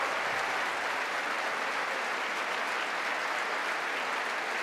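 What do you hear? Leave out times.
A large crowd of House members standing and applauding steadily.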